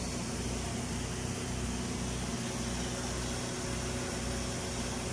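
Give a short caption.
Automatic girth welding machine running a submerged-arc weld along a horizontal tank seam at about 420 amps and 27 volts. It gives a steady machine hum with a low, evenly pulsing throb and a few faint ticks.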